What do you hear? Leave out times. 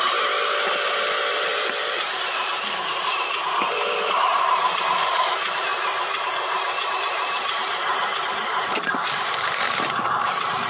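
Small electric motors and gearboxes of RC construction models whining on and off: a Huina RC dump truck driving over dirt and an RC excavator digging, with a few sharp clicks.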